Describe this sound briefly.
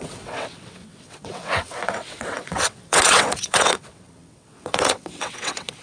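Handling noise: irregular rustling, scraping and knocks as knitted cotton towels are moved about on a tabletop and the camera is shifted close to them.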